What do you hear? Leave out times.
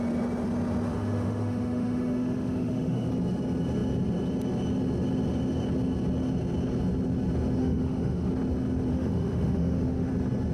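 Cabin sound of an Embraer ERJ-145LR regional jet on the ground: its rear-mounted Rolls-Royce AE 3007 turbofans run with a steady low hum, and whines slowly rise in pitch as the engine speed increases.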